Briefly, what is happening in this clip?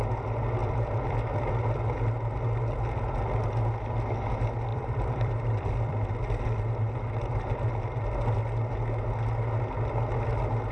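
Steady low rumble of wind and road noise picked up by a handlebar-mounted GoPro Hero 4 while the bicycle rolls along a paved path.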